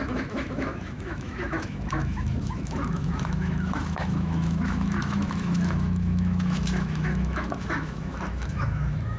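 Wood fire burning in a homemade brick rocket stove, a low steady rumble that builds about two and a half seconds in and eases near the end. A few sharp crackles, the loudest just under halfway through.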